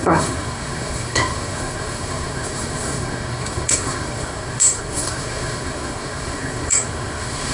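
A small porcelain salt pot being handled with a little spoon: a dull knock near the start, then four short, sharp clinks of spoon and lid on porcelain, a second or two apart, a couple of them with a brief ring.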